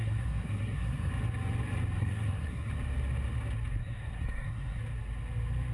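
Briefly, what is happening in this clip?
The 1835 cc air-cooled VW flat-four engine of a sand rail running under way over sand dunes. Its pitch rises and falls as it revs up and eases off.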